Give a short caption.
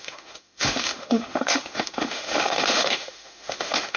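Hands working a plant, its roots and potting soil into a pot during repotting: irregular rustling, crinkling and scraping, with a few louder bursts.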